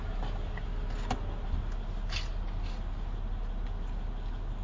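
Car engine idling, heard as a steady low rumble from inside the cabin, with a faint click about a second in and a short hiss a little later.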